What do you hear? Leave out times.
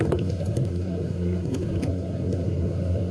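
A small engine running steadily with a low hum.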